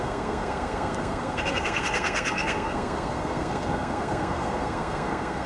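A bird's rapid trill of about a dozen quick, evenly spaced notes lasting about a second, starting a little under one and a half seconds in, over steady background noise.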